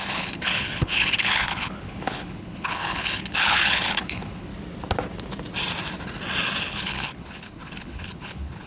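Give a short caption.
Posca paint marker drawing on a kraft-paper sketchbook page: faint scratchy strokes in short runs with pauses.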